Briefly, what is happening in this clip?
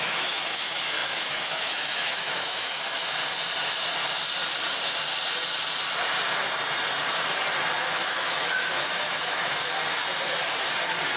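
Handheld glassworking gas torch burning with a steady, even hiss as its flame is played on hot glass.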